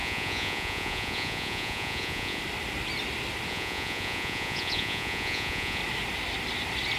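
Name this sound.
birds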